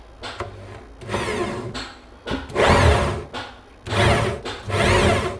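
Corded electric drill with a 10 mm bit boring up into a wooden wardrobe panel to make the bolt hole for a cupboard lock. It is run in repeated trigger bursts, the motor speeding up and winding down each time: short blips at first, then longer runs from about one and a half seconds in.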